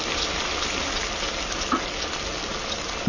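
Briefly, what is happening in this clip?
Chicken and potatoes sizzling in a pan just after thin coconut milk has been poured in, a steady hiss that slowly dies down as the milk takes the heat out of the pan.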